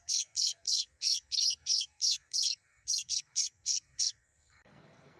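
Nestlings begging for food: a run of short, high-pitched cheeps at about three a second, which stops abruptly about four seconds in, leaving only a faint hiss.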